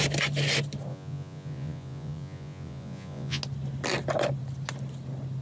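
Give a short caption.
Sketchbook paper and pens being handled on a cutting mat, heard as short scratchy scrapes and rustles.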